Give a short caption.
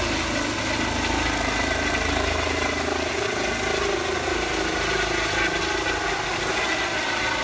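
Eurocopter EC135 rescue helicopter lifting off: its turbines and rotor run steadily under a thin, high turbine whine.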